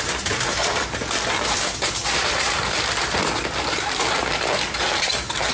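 Aluminum foil crinkling as gloved hands fold and crimp a foil packet's edges together to seal it, a continuous irregular run of small crackles.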